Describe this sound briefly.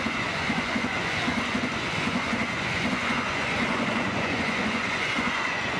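Passenger train coaches passing close at speed.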